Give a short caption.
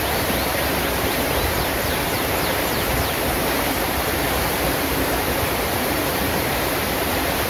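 Shallow rocky river rushing over boulders in small rapids: a steady, even rush of water.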